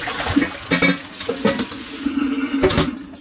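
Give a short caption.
Water running from a kitchen tap into a sink, with several knocks and clatters of things being handled under the stream.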